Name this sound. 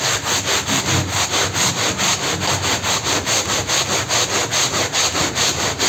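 scrub brush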